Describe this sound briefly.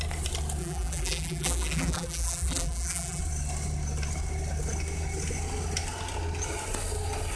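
Lada 2107's four-cylinder engine droning steadily under load, heard from inside the cabin on a rough dirt track. Short knocks and rattles from the car on the bumps come through.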